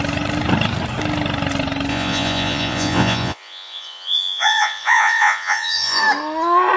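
A toy tractor's small electric motor and gears whirring steadily, with a few clicks, cutting off abruptly about three and a half seconds in. A rooster then crows and hens cluck.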